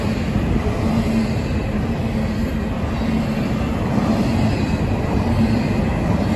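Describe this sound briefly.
Freight train of double-stack intermodal well cars rolling past: a steady rumble of steel wheels on rail, with a faint low tone that comes and goes.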